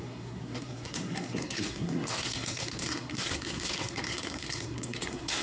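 Foil wrapper of a Bowman baseball card pack crinkling as it is handled and torn open, a run of short irregular crackles starting about a second in.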